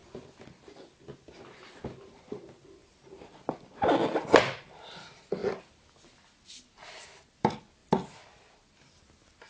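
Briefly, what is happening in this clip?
Hands handling a cardboard smartphone box as it is opened: irregular rustling, scraping and soft knocks of the box and its lid, with a few louder scrapes and knocks scattered through.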